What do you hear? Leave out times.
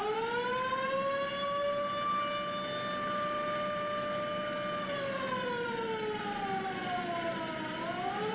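Launch-site warning siren wailing in slow cycles.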